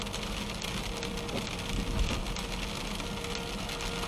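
Rain spattering on a moving car's windshield and body over steady road and engine noise, with a short low thump about two seconds in.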